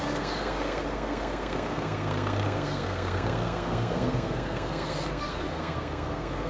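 Road traffic on a busy city avenue, with a heavy vehicle's engine running close by and changing pitch. There is a sharp click right at the start and a short burst of hiss about four and a half seconds in.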